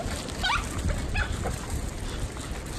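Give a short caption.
Dogs at play giving short, high yips and barks, about a dozen scattered through.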